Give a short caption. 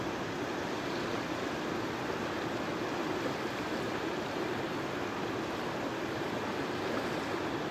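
River water rushing over rocks in shallow rapids: a steady wash of flowing water.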